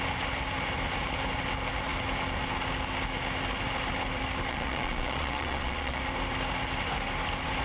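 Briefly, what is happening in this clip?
BMW motorcycle's engine running at a steady cruise, a constant drone with no revving, under heavy wind and road rush on the microphone.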